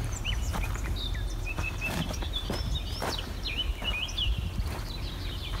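Small birds chirping and singing in short repeated notes, with a few sharp clicks and a low steady hum underneath.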